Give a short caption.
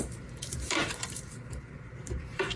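Oracle cards being drawn from the deck and laid down on a wooden tabletop: a few light card clicks and taps.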